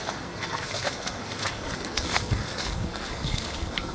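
Dog splashing in the shallow water of a plastic kiddie pool, pawing at it in quick irregular splashes, with wind rumbling on the microphone.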